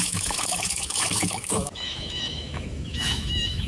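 Close scuffing footsteps and rustling on dry ground for about the first two seconds, then faint songbirds chirping in short repeated phrases.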